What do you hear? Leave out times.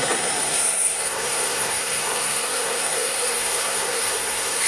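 Homemade table saw driven by an electric drill, its 160 mm circular blade spinning up with a rising whine and cutting wood.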